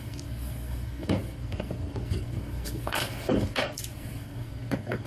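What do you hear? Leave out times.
Precision screwdriver working the pentalobe bottom-case screws out of a MacBook Air, with scattered sharp clicks and taps as the bit meets the screws and the small screws and tool are set down. A steady low hum runs underneath.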